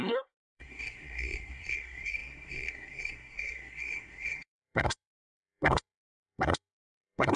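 Cricket chirping: a steady high trill pulsing about twice a second, which stops about four and a half seconds in. Four short rising chirps follow, spaced under a second apart. A brief sliding pitched sound comes at the very start.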